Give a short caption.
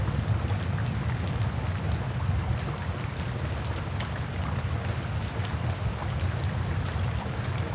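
Steady rain falling in a forest.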